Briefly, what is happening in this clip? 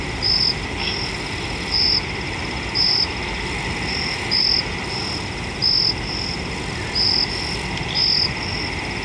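Chorus of small calling creatures in the bush.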